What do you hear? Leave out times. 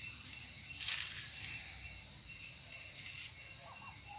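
A steady, high-pitched insect chorus drones on without a break.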